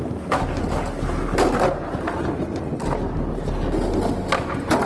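Skateboard rolling over tiled paving: a steady rough rumble from the wheels, broken by about seven irregular sharp clacks.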